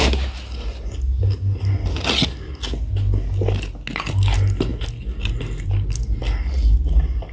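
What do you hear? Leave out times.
Mouth-chewing of a steak burrito.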